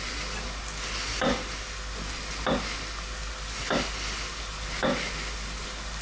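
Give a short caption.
Chef's knife cutting garlic cloves on a wooden cutting board.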